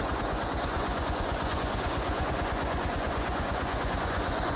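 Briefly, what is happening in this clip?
Motorcycle engine running, with a steady, rapid low pulse from its exhaust.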